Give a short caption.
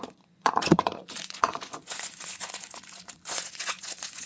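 Plastic candy wrapper crinkling and rustling as a small pack of Runts is torn open and handled.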